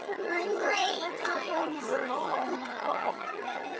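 Several children and adults talking over one another, with a short, high, wavering squeal about a second in.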